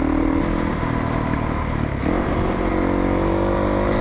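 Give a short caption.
Yamaha WR450 supermoto's single-cylinder four-stroke engine under way, its pitch rising and falling with the throttle, with wind rushing over a helmet-mounted microphone.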